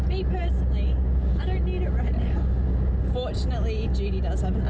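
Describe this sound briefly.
Steady low rumble of a moving car's engine and tyres, heard from inside the cabin under the occupants' voices.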